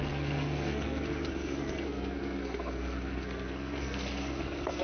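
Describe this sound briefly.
Toyota 4x4's engine running and road noise heard from inside the cab while driving over a dirt track, with two sharp knocks.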